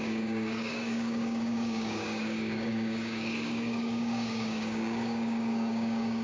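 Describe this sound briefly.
Kirby upright vacuum cleaner starting up and running over carpet, a loud, steady motor and fan noise.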